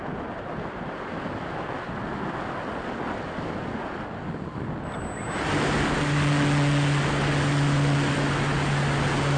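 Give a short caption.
Wind rushing over the microphone of an onboard camera on a radio-controlled model airplane in flight.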